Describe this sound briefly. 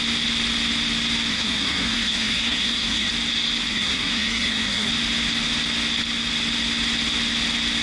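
Piston-engine propeller aircraft in steady level flight: engine and propeller running at a constant pitch, with wind rushing over the wing-mounted camera.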